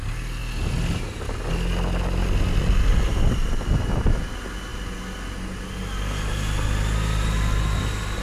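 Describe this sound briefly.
Suzuki Burgman 650 maxi-scooter's engine running as the scooter rides along, with wind noise on the helmet microphone.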